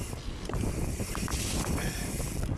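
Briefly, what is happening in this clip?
Mountain bike rolling down a dirt singletrack: tyres rumbling on the dirt while the bike rattles and clicks over the bumps, with wind gusting on the microphone now and then.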